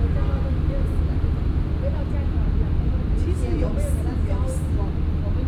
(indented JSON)
{
  "title": "虎嘯公園, Da’an Dist., Taipei City - in the Park",
  "date": "2015-07-28 17:24:00",
  "description": "in the Park, Several older people taking pictures, air conditioning Sound",
  "latitude": "25.02",
  "longitude": "121.55",
  "altitude": "25",
  "timezone": "Asia/Taipei"
}